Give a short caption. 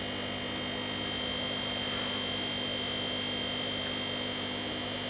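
Steady electric hum and hiss of an aquarium air pump driving a bubbling sponge filter.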